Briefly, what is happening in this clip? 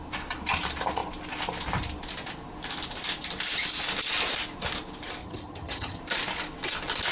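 Crinkling and tearing of a foil hockey card pack wrapper.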